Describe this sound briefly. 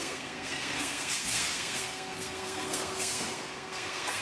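Pneumatic wire mesh welding machine working through its cycle, welding ribbed steel rebar into mesh: repeated metallic clanks in a steady rhythm as the welding heads press down and release.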